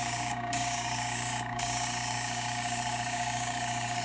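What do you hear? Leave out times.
Point Zero airbrush spraying paint in a steady hiss, with six brief drops in the air during the run and a steady hum underneath. The brush is splattering paint rather than laying a fine mist.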